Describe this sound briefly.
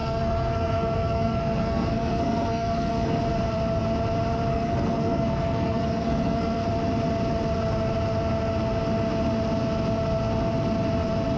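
Motors and 7-inch propellers of an iFlight Chimera 7 FPV quadcopter, recorded on its onboard GoPro, buzzing with a steady whine at cruising throttle, the pitch wavering only slightly, over a hiss of wind and air rush.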